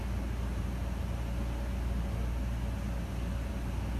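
Steady low rumble of a 2020 New Flyer Xcelsior XN40 transit bus running, heard from inside the cabin: its Cummins L9N natural-gas engine and drivetrain.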